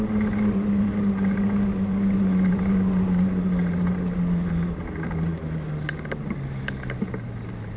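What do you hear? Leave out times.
Bicycle tyres humming on asphalt while riding.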